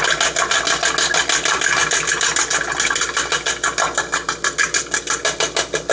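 Eggs being beaten by hand in a bowl, a utensil clicking quickly and steadily against the bowl's sides at about seven strokes a second.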